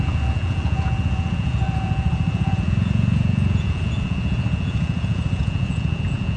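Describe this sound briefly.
Motorcycles, scooters and cars crossing a railway level crossing, their engines running at low speed, with the rumble swelling as groups pass.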